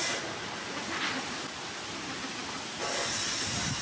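A steady hiss of background noise that swells at the start and again from about three seconds in, with a brief faint scrape about a second in.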